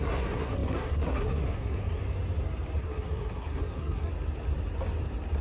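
Upper-deck cabin noise of a Volvo B5L hybrid double-decker bus on the move: a steady low rumble with road noise and a few light clicks and rattles from the body.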